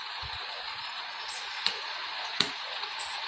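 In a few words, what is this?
cooking pot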